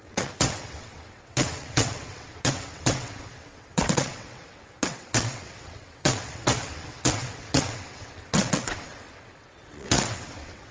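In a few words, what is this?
fireworks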